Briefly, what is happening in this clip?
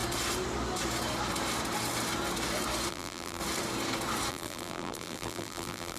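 Electric arc welding on a steel dump truck bed: the arc's steady crackling sizzle, with a low steady hum beneath it.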